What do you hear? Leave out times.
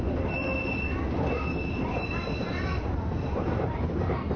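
Former Toronto streetcar running on its track, heard from inside the car as a steady rumble of wheels and running gear.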